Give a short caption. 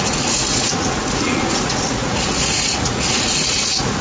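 Ming Shi 2000S adjustable double-edge safety razor scraping through lathered stubble.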